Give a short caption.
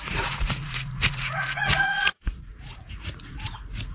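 A kitchen knife scraping and cutting along a whole carp on a wooden cutting board, in a quick run of short, sharp strokes.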